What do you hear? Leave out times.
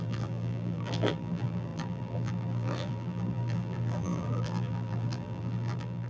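Small plastic toy-robot parts clicking and knocking as they are handled and fitted, with a faint steady hum underneath.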